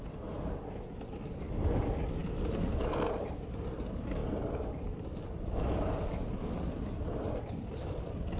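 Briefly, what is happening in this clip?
Surfskate wheels rolling and rumbling on rough asphalt.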